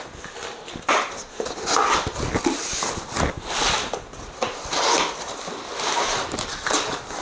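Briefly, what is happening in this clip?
Long cardboard shipping box being cut open with a knife and its top pulled back, giving irregular scraping, ripping and crackling of cardboard and packing tape.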